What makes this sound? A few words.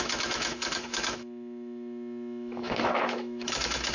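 typewriter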